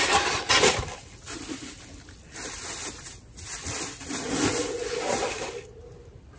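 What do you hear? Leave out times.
Plastic wrapping rustling and crinkling as an object is unwrapped by hand.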